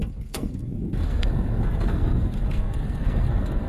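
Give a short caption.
A small boat's motor running steadily while the boat is underway on choppy water, with wind on the microphone.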